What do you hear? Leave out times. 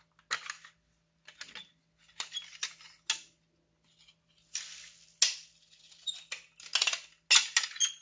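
Pink plastic candy-shaped case being handled, opened and closed.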